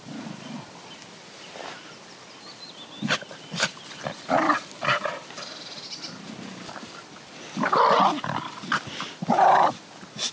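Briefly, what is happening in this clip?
A Soft-coated Wheaten Terrier and a puppy play-fighting: scattered low growls and several short louder yaps.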